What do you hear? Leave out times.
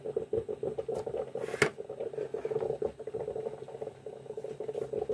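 A steady, rapidly fluttering background noise.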